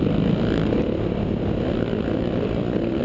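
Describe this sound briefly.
Honda sport quad's engine running hard under load on a sandy dune climb, its pitch rising and falling as the throttle changes, heard from onboard over a dense rush of wind and ground noise.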